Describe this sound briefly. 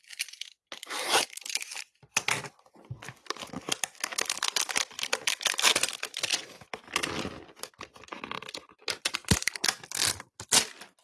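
Plastic shrink-wrap being torn and crinkled off a cardboard trading-card hanger box.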